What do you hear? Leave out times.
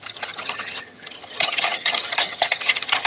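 Hard plastic parts of a transforming robot toy clicking and rattling as its fist is pulled off and turned by hand. There are scattered sharp clicks.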